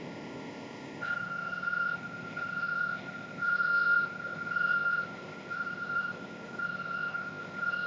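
Warning beeper on window-washing equipment sounding a steady, high-pitched beep-beep-beep, about once a second, starting about half a second in and running for some eight beeps.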